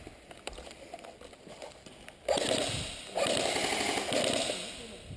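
Airsoft electric rifle (M4 replica) firing short full-auto bursts: rapid clacking shots over a gearbox whir, in several bursts in the second half.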